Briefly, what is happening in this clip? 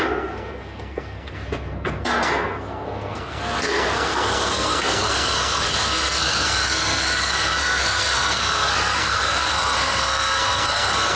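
Steel stud framing work: scattered sharp knocks and metallic clicks of steel studs and tools being handled.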